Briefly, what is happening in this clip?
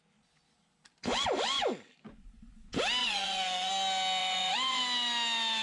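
Pneumatic die grinder with a carbide burr.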